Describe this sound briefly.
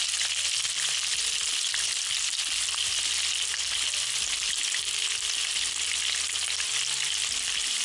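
Chopped onion, sweet peppers and tomato frying in hot olive oil in a frying pan over medium heat.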